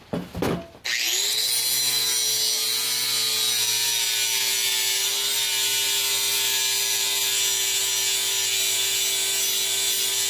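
Angle grinder with a 36-grit flap disc grinding metal off the heavy end of a steel lawn mower blade to balance it. After a couple of handling knocks, it runs as a steady motor whine over a hissing grind, then winds down near the end.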